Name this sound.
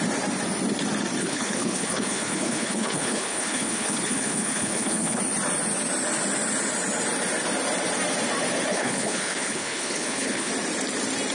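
ambience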